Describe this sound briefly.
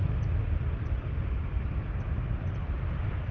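Jet airliner engines rumbling, a deep steady roar that slowly fades.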